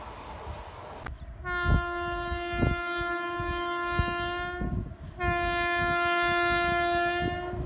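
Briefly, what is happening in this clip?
Indian Railways locomotive air horn sounding two long blasts.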